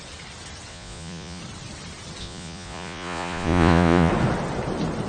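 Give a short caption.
Thunderstorm.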